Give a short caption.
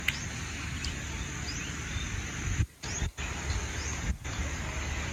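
Outdoor ambience: a steady hiss over a low rumble, with scattered short high chirps of small birds.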